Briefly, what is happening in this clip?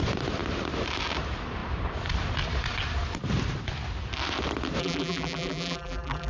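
Fireworks display.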